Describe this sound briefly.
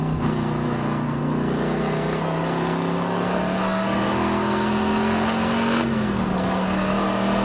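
Small-block Chevy V8 of a 1972 Corvette C3 race car at racing speed, heard from inside the cockpit.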